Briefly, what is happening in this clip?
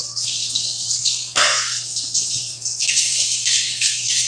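Butcher's knife cutting meat from a hanging beef carcass: a run of short scraping strokes.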